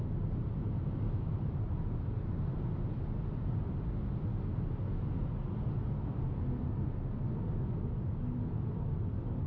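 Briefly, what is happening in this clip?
Steady low rumble of tyre and wind noise inside the cabin of an Opel Corsa-e electric car at Autobahn speed, growing a little louder as the car speeds up.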